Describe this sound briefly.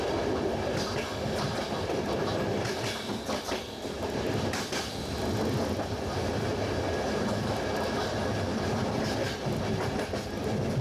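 Passenger coach of a moving train, heard from its rear end: a steady rumble of wheels on the rails, with repeated clicks as the wheels pass over rail joints.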